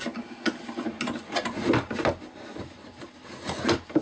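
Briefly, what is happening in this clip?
Irregular clicks, knocks and rubbing of a pink plastic paper-crafting embossing machine being worked and handled against the table beside the camera.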